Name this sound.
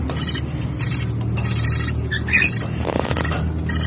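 budgie chick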